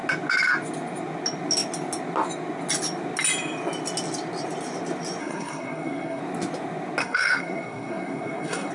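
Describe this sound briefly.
Small metal parts and tools of an Abu Ambassadeur 2500C baitcasting reel being handled on a workbench: scattered, irregular sharp clinks and clicks over a steady low hum.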